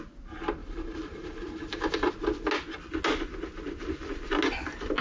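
A metal pick scratching and tapping on hard plastic speaker kick panels as it marks hole positions through one panel onto the other, with scattered sharp clicks and knocks as the panels are handled.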